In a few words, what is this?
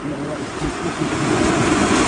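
ocean waves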